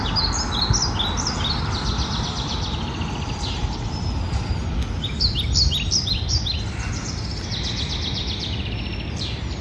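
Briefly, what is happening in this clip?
Small birds chirping in short, quick runs over steady outdoor background noise.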